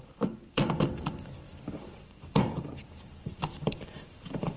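Grey plastic dishwasher bracket being pushed onto the sheet-metal frame, with small knocks and rubbing. There are two sharp clicks, about a second in and a louder one about two and a half seconds in, as its tabs snap into their mounting spots.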